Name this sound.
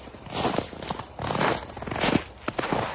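footsteps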